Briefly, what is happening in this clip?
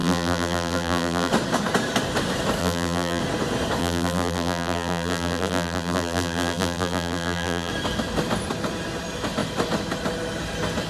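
Freight train of tank cars rolling past.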